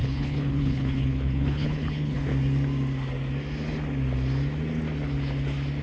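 Jeep Wrangler's engine running under light throttle as it crawls over rocks on the trail, its pitch dipping and rising a few times with the throttle.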